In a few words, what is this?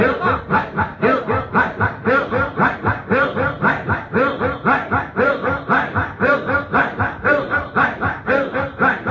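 chanting group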